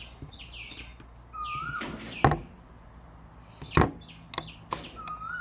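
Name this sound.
birds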